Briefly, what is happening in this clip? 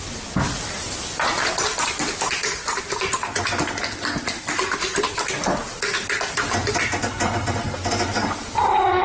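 A horse flapping and smacking its lips, a fast, uneven run of clicks and slaps.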